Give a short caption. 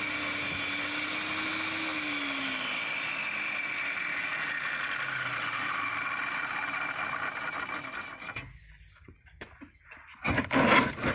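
Angle grinder with a segmented diamond disc, mounted as a pendulum saw, running with a steady whine and cutting through a red brick.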